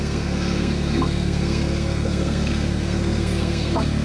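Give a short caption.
Steady low machine hum with several even tones, with a few faint light clicks from handling food in a skillet.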